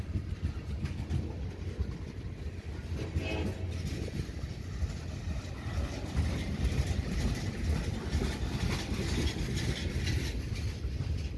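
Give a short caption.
Freight train of tank cars rolling past close by, with a steady low rumble and clatter of wheels on rail.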